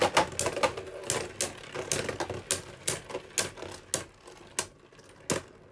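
Two Beyblade Burst tops, Super Hyperion and Union Achilles, spinning and knocking into each other in a plastic Beyblade stadium. They make a rapid run of sharp clacks that is dense at first and thins out over the last few seconds as the tops lose spin.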